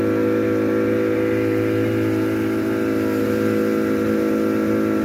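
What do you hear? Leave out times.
Motorboat engine running at a constant speed, an even, unchanging drone.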